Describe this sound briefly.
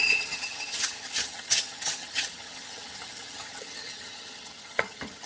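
Razor clam meat, garlic and herbs sizzling gently in butter and olive oil in a frying pan over low heat.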